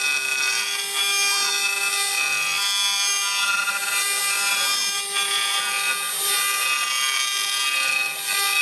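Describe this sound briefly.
Spindle of a small CNC router running with a steady high whine while its engraving bit cuts into a round workpiece turned on a rotary axis, giving a continuous rasping cut.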